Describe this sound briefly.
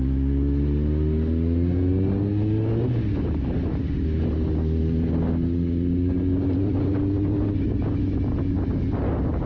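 Kawasaki Z750's inline-four engine through an Akrapovic exhaust with the dB killer removed. It runs at a low, steady pitch while rolling slowly.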